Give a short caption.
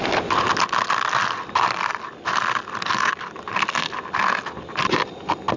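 Potato chips crushed with a metal spoon on a plate: repeated crunching and crackling, with the spoon scraping the plate.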